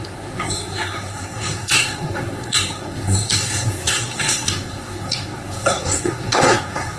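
Knife working through watermelon flesh on the rind, giving scattered light clicks and taps as the seedy fruit is cut and picked at, then one louder, short wet mouth sound near the end as a piece of watermelon is eaten.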